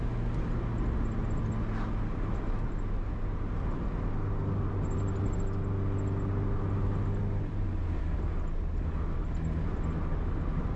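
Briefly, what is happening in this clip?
A vehicle's engine running under way on the road, with steady road noise.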